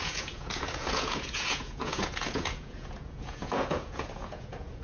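Foil wrappers of Panini Prizm trading card packs crinkling and rustling as the packs are pulled out of the hobby box and stacked. Two sharp knocks, one about three and a half seconds in and a louder one at the very end.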